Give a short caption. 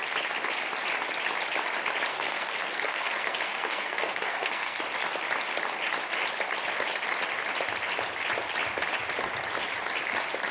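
Theatre audience applauding at a curtain call.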